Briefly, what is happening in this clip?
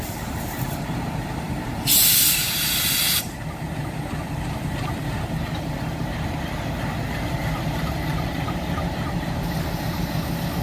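Diesel locomotive engine running with a steady low rumble as the train pulls slowly out of the station.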